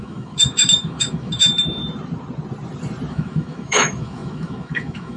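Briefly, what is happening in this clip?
Light glass-on-glass clinks and taps of laboratory glassware: a glass vessel knocking against a glass funnel and the funnel against the neck of a glass separatory funnel.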